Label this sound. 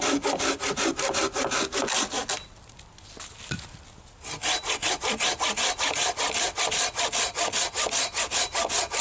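hand saw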